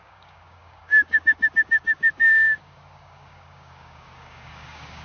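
A person whistling to call the dogs back: eight quick, loud, same-pitched whistles in a row, ending in one longer whistle.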